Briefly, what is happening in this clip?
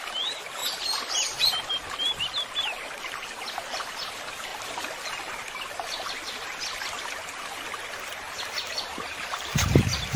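Muddy stream flowing, a steady rush of water.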